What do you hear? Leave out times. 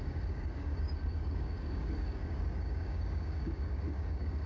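CSX diesel locomotives running and rolling slowly past, with a steady low engine rumble, while the ex-Guilford 507 is added to the consist.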